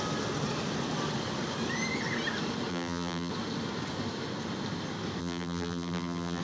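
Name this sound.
ride train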